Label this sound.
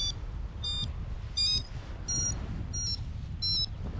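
variometer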